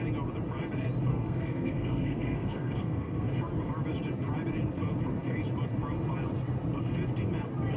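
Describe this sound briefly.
Steady road and engine rumble of a moving car, heard from inside the cabin, with faint, indistinct talk underneath.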